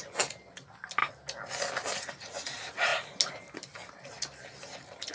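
Eating sounds close to the microphone: wet chewing and irregular lip-smacking clicks, with fingers squelching through rice and curry, and a couple of longer breathy sounds midway.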